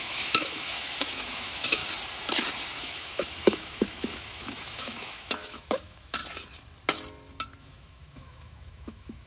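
Metal spatula scraping and knocking against a steel wok as minced pork stir-fries with a sizzle. The sizzle fades away over the last few seconds while the scattered spatula knocks go on.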